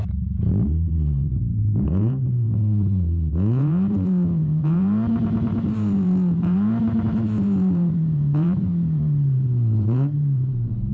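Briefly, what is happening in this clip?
Mitsubishi Lancer CE's four-cylinder engine heard through its exhaust.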